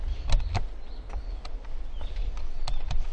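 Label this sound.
footsteps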